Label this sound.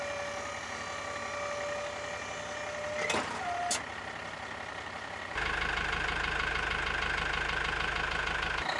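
truck engine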